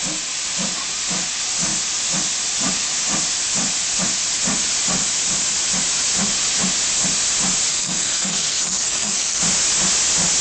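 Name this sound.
steam locomotive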